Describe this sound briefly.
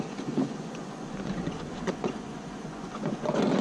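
Hollow plastic knocks and rattles from a child's plastic Minnie Mouse ride-on toy being turned over and handled.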